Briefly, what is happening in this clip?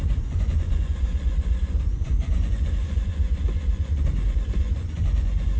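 Mazda RX-7 FC's turbocharged 13B rotary engine cranking on the starter without catching.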